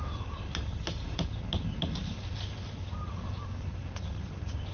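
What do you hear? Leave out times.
Hammer driving thin bamboo stakes into sandy ground.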